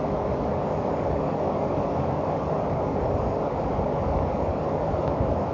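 Steady low rushing background noise of a large gym, with no distinct impacts or voices.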